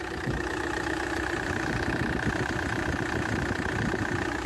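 Hyundai Terracan's 2.9 CRDi four-cylinder diesel idling steadily with an even diesel clatter, running cleanly on its freshly repaired Delphi common-rail injectors.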